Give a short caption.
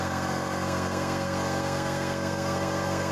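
Chicago Air Hush series four-piston, 2 hp inverter compressor pumping up its 15-litre tank.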